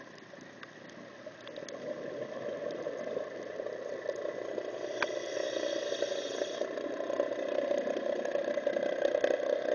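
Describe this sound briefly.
Scuba diver's breathing heard through an underwater camera housing.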